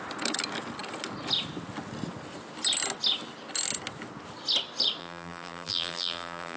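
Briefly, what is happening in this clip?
Ratchet wrench clicking in short runs as a socket turns the retaining nut on a car's rear wiper arm.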